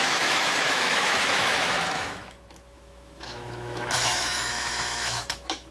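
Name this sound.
model train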